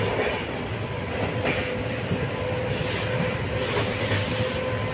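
Shramjeevi Express passenger train running at speed, heard from a coach window: a steady rumble and rush of wheels on the track, with a few sharp clacks at irregular gaps as the wheels cross rail joints.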